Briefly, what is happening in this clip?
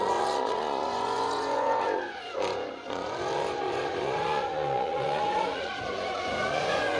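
A car doing donuts.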